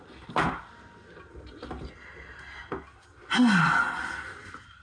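A sharp click and a few faint taps, then about three and a half seconds in a short voiced sigh that drops in pitch.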